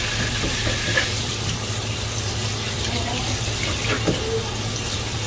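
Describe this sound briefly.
Tap water running steadily in a fine spray onto a plastic cutting board and fish fillets, over a low steady hum.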